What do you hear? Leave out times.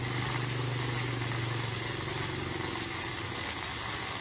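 Gasless flux-cored MIG welder (Kobe MIG-272K) welding thin box-section steel at a current turned down low. A couple of clicks come first.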